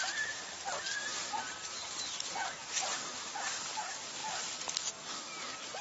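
Beagle puppies yelping faintly and repeatedly, short high cries coming irregularly every half second or so, as hounds giving tongue on a hare. Light brushing and rustling of dry grass underneath.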